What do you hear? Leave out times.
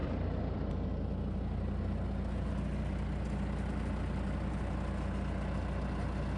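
Bobcat S250 skid steer's turbocharged diesel engine running steadily.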